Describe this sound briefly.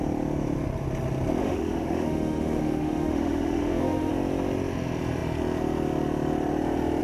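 Yamaha TW200 motorcycle's single-cylinder four-stroke engine running under way.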